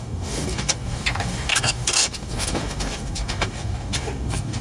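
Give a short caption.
Metal-on-metal handling of a combination bandsaw's steel vise and miter jaw: scattered light clicks and taps.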